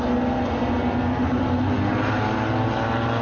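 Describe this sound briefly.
Engines of a field of Tuner-class compact race cars running at pace speed on pace laps, a steady drone of several engines together.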